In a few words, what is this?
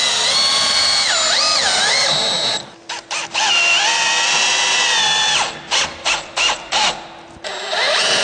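cordless drill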